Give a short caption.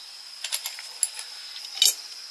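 Hand tools and small metal parts clicking, tapping and clinking in a long string of short knocks.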